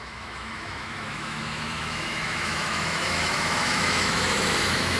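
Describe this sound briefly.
Class 650 Stadler RegioShuttle diesel railcar approaching, its engine hum growing steadily louder.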